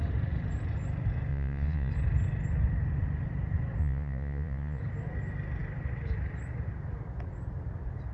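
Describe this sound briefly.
Outdoor ambience: a steady low rumble.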